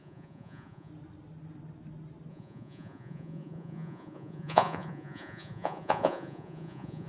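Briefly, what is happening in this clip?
Metal spoon against an oval glass bowl.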